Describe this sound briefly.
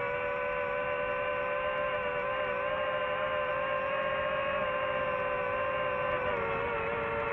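DJI FPV drone's motors and propellers giving a steady multi-tone whine.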